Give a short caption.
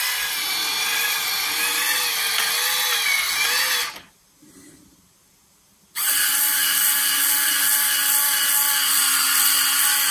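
Small electric Circuitcube motors and plastic gearing of a LEGO model shunter whining steadily, in four stretches broken by short silences; in the third stretch the pitch wavers up and down.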